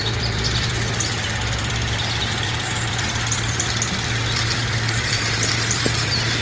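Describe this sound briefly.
Birds chirping over a steady low hum.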